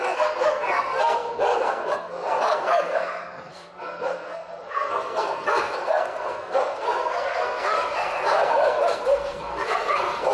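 Many caged dogs barking at once in dense, overlapping barks, with a brief lull about three seconds in.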